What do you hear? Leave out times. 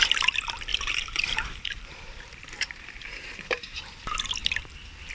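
Wet pieces of raw rabbit meat being lifted from a steel bowl of water and set onto a steel plate: irregular dripping and soft wet splashes with light clicks.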